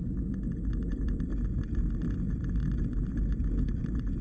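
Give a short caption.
Mountain bike riding along a forest singletrack, heard through the rider's onboard camera: a steady low rumble of wind buffeting the microphone and the bike jolting over the trail.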